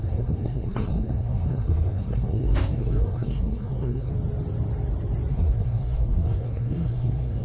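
Insects trilling in one steady, high-pitched drone, with a short click about two and a half seconds in.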